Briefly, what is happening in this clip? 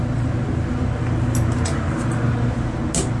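Small sharp metal clicks and taps, scattered irregularly, as the wafers and parts of a GMC Yukon ignition lock cylinder are worked with a screwdriver on a stone counter.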